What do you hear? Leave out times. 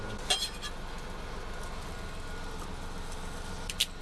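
Steady low hum of an idling truck engine heard inside the cab, with scattered light clinks and taps of a glass sauce jar, spoon and plate.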